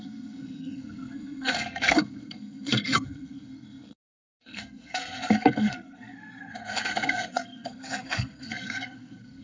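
Blue tit rustling and scraping moss and nesting material in a wooden nest box, in irregular bursts of about a second, as it shuffles its body in the nest cup to shape it.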